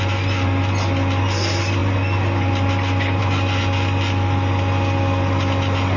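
JCB backhoe loader's diesel engine running steadily under load while the hydraulic arm lifts and swings a bucket of earth.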